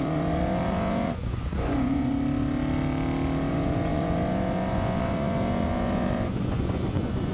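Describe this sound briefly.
The Harris Performance engine with twin carburettors in a 1977 Ford Escort Mk2 RS2000, heard from inside the engine bay, accelerating hard under load. Its pitch climbs through several gears.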